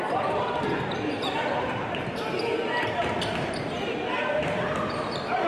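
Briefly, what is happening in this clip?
Live gym sound of a basketball game: a ball dribbling on a hardwood court amid players' and spectators' voices.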